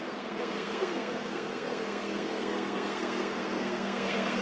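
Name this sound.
engine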